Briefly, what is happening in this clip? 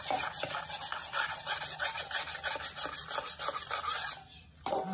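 Wet whetstone rubbed back and forth along the steel blade of a Chinese cleaver in quick, rhythmic sharpening strokes.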